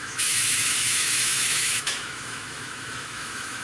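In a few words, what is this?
airbrush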